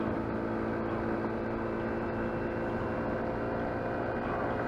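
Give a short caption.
Motor scooter's small engine running at steady cruising speed with the rush of riding past the microphone.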